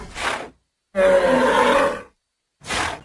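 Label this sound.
bull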